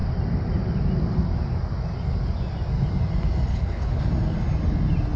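Outdoor wind rumble on the microphone, steady and low, with a few faint high chirps from birds in the second half.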